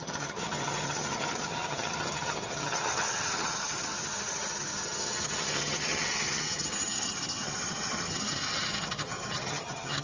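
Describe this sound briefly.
Bandsaw cutting thin aluminum sheet: the blade makes a steady, high-pitched rasping hiss over the hum of the saw's motor. The cutting noise eases briefly a few times as the sheet is fed.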